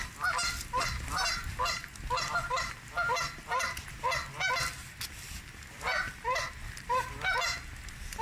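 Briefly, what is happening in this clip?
A flock of Canada geese honking over and over.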